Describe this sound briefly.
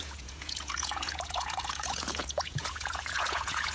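Water trickling and dripping through a woven bamboo sieve basket of mud in shallow water.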